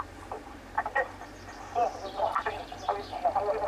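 A woman's voice over a phone's speaker, very muffled and garbled so that the words can't be made out: a bad phone line.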